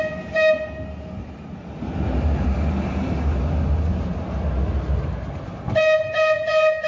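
Tram horn hooting: two short toots, then four more near the end, sounded by a tram blocked by a wrongly parked car. In between, a tram runs past close by with a low rumble.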